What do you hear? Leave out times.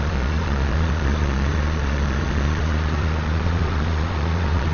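A steady low rumbling hum.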